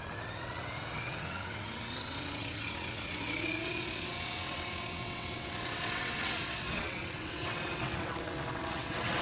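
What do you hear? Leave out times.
Outrage 550 electric RC helicopter, running on 6S packs, spooling up and taking off.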